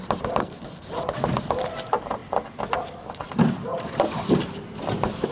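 A cloth rubbing a sticker down onto a car's painted boot lid, giving irregular clicks and short squeaks as it is pressed and wiped.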